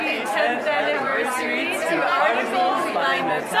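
Chatter of several people talking at once, overlapping voices in a crowded lobby, with a laugh near the end.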